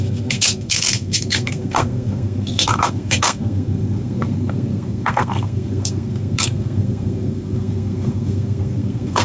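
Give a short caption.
Packaging being handled and opened by hand: plastic and paper crinkling and tearing in two longer bursts, with many scattered clicks and taps of plastic between them.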